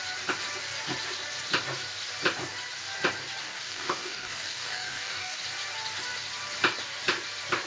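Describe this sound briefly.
Beef mince sizzling steadily in a frying pan, with irregular sharp taps of a knife on a wooden chopping board as peppers are diced; the taps come in loose runs.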